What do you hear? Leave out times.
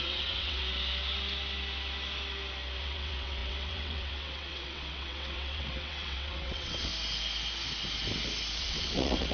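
Wheel loader's diesel engine running, its pitch rising and falling as it drives up and lifts its bucket.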